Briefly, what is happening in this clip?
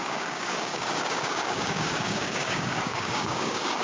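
Skis hissing and scraping over packed snow on a downhill run, with wind rushing over the microphone; the rush swells and eases as the skier moves.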